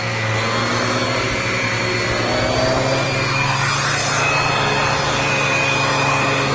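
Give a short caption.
Vax Power Pet upright vacuum cleaner running with its turbo tool.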